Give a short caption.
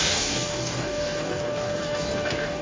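Hot tempering oil (baghar) with red chillies, cumin and curry leaves sizzling as it is poured over boiled black chickpeas.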